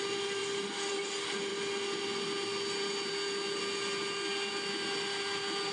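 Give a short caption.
CNC wood router spindle running at a steady high speed, one constant whine, while a tapered carving bit mills a relief into a wooden panel, with the hiss of the cut.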